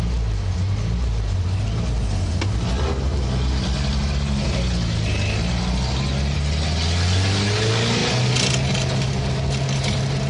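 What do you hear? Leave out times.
Race car engine running, its revs rising and falling in a quick steady rhythm.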